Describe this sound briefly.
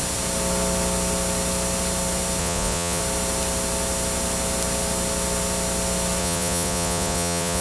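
Steady electrical hum with a layer of hiss and no other sound: an empty soundtrack.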